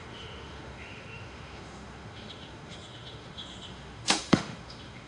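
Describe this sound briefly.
Compound bow shot: a sharp snap of the string at release.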